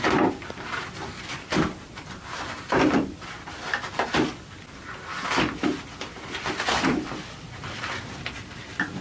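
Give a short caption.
A cat clawing and pulling at a toilet paper roll on its holder.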